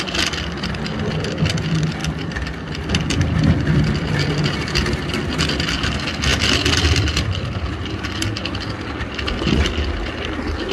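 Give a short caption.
A 32mm-gauge model train of tipper wagons, pulled by an electric 0-6-0 locomotive, running on its track, heard close up from a camera riding on one of the wagons: a steady rolling rumble with sharp clicks now and then.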